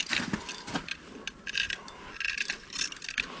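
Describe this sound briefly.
Spinning reel being cranked in spurts, its gears and handle clicking and rasping, while reeling in a heavy fish.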